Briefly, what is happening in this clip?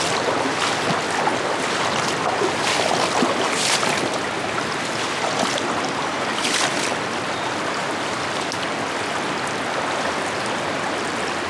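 Steady rushing of a shallow, rocky stream flowing.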